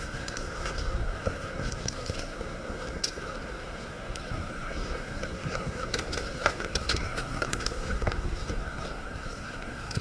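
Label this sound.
paper rustling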